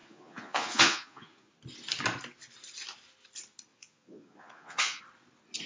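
Cardstock and a thin metal die being handled and set down on a craft mat: paper sliding and rustling, with light taps and clicks. The loudest scuffs come about half a second in and again near the end.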